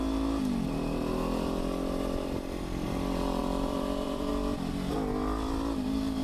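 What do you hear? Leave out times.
Kawasaki Ninja sport motorcycle engine running under way.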